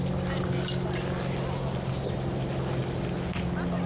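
Steady low mechanical hum of a running engine or machine, with faint distant voices. A single sharp smack comes near the end.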